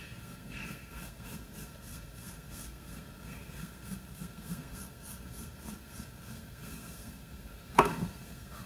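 Wooden pencil scratching across sketchbook paper in faint repeated strokes, about three a second. A single sharp tap about eight seconds in.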